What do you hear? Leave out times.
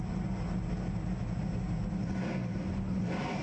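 A classic car's engine is started with the ignition key: scattered clicks over a low hum.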